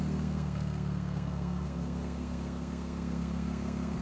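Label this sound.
motorcycle engine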